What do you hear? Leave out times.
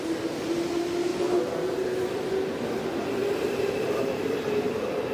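Electric commuter train running out of the station on a far track, with a steady rumble and a hum of pitched motor tones.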